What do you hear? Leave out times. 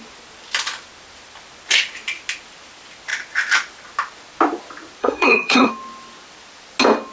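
Eggs knocked against the rim of a ceramic bowl to crack them open: a series of separate knocks and clinks.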